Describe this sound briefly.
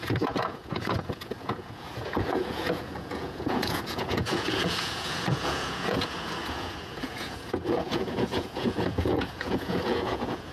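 Irregular clicks, knocks and metallic clinks of hand work with a small nut driver on a parking brake control module and its wiring harness connector.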